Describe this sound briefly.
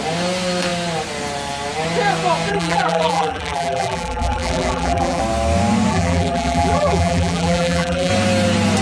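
Engine of a lifted off-road vehicle rock crawling.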